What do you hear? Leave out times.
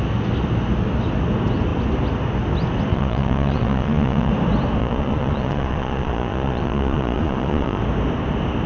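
Boeing 787-8 Dreamliner's turbofan engines on final approach.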